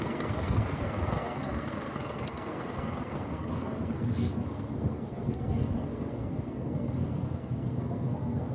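Steady low rumble of motor-vehicle noise with a faint hum running through it, and a few light clicks.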